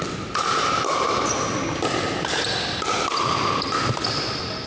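Pickleball rally in a gymnasium: sharp pops of paddles striking the plastic ball, several a second, echoing off the walls. High squeaks of sneakers on the hardwood floor run through the hits.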